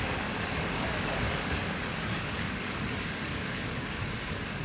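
Passenger coaches of a departing train rolling away over the rails: a steady rumble of wheels on track that eases slightly as the end of the train recedes.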